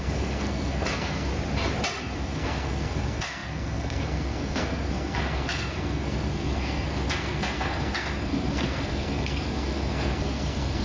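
Meat sizzling on a Korean barbecue tabletop grill, with irregular sharp clacks of metal tongs and utensils. The sound cuts out briefly just after the start.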